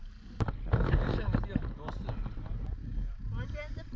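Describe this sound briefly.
Sea water sloshing and splashing around a camera held at the surface.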